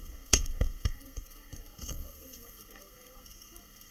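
Hand knocking on an empty steel propane bottle: three hollow knocks about a quarter second apart in the first second, then a softer thump about two seconds in.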